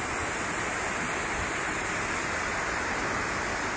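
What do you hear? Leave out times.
Waterfall pouring steadily into its plunge pool: a continuous, even rush of falling water.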